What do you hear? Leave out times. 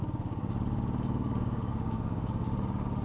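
Royal Enfield motorcycle engine running with a fast, even beat.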